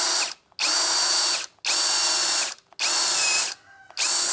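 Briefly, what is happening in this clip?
Cordless brushless drill (DCK KDJZ03-13) boring a metal bit through thick steel plate.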